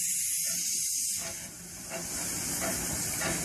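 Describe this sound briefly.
Steady steam hiss from the 1877 Avonside L-class narrow-gauge steam locomotive as steam vents from its cylinders and chimney.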